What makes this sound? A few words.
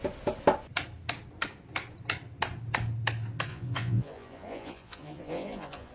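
woodworking tool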